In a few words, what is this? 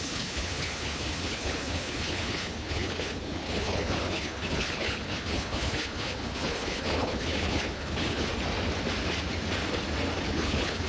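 freight train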